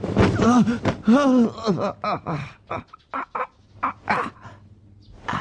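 A voice making wordless sounds: drawn-out, wavering groans in the first three seconds, then short breathy gasps with pauses between them.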